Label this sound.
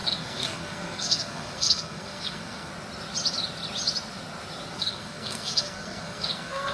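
rooster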